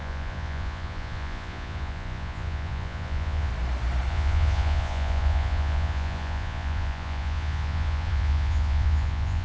all the mornings of the ... - sept 2 2013 monday 08:50
2 September 2013, 08:50